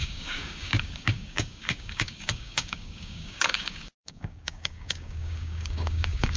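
Knife being batoned through a stick of kindling on a rock: a run of about seven sharp wooden knocks, about three a second.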